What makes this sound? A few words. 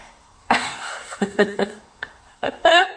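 laughter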